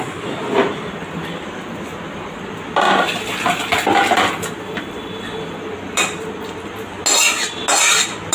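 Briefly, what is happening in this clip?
A metal spoon or ladle clinking and scraping against a metal pot and a ceramic bowl as soup is served out. The clinks are scattered.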